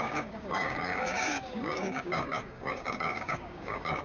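Pigs grunting repeatedly as a boar mounts a sow during mating.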